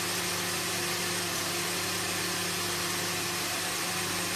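Countertop jug blender motor running at a steady speed, grinding dry oat flakes into flour.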